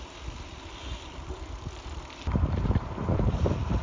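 Wind rumbling on the microphone of a camera carried on a moving bicycle, louder from about two seconds in.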